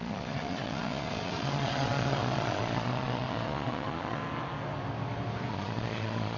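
Engines of classic pre-1966 racing saloons, Minis among them, running hard past the trackside microphone. Several engine notes overlap and rise and fall, with one climbing slowly a second or so in.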